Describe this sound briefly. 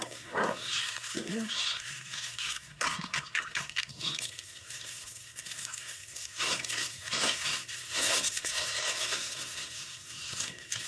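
A dirty penny being scrubbed by hand in a bowl: fast, scratchy rubbing in long spells.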